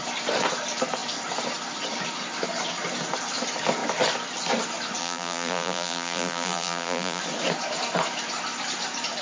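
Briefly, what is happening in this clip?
Handling noise from hands moving and posing a resin ball-jointed horse doll close to the microphone: scattered light clicks and knocks over a steady hiss.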